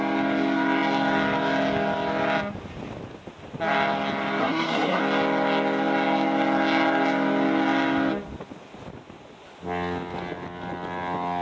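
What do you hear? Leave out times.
Two cruise ships' whistles exchanging salutes. The Pacific Princess's whistle sounds two long blasts.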